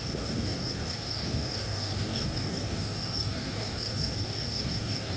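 Insects trilling steadily in a summer field: one continuous high-pitched trill over a faint low hum.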